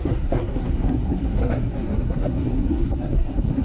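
Wind rumbling on the camera microphone, with scattered light clicks and ticks from handling a baitcasting rod and reel during the retrieve.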